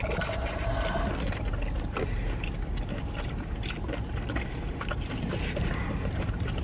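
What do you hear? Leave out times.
Close-up, wet chewing of a bitten fried chicken wing with ranch dip, with many small sharp clicks and squishes from the mouth.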